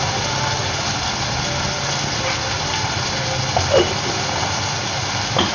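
Spinach, fenugreek and tomato masala sizzling softly and steadily in a kadhai on a gas burner, with a faint short sound about three and a half seconds in.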